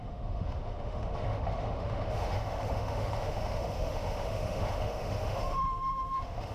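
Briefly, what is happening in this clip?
Steady rushing and rumbling of a mountain bike rolling along a dirt road: knobby tyres on the packed earth and gravel, with wind blowing across a handlebar-mounted camera's microphone.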